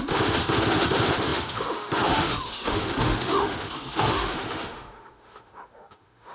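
A rapid volley of gunfire, many shots close together, lasting about five seconds before dying away.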